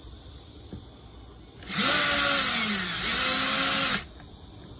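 Ridgid cordless drill drilling a pilot hole through a doorbell mount into exterior siding. The motor runs for about two seconds, starting about one and a half seconds in: its pitch rises as it spins up, sags briefly as the bit bites, holds steady, then stops suddenly.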